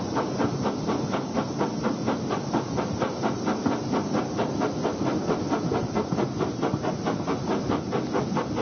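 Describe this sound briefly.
Steam locomotive working a train, heard from a carriage close behind it: a steady hiss of steam with a rapid, even beat of exhaust chuffs.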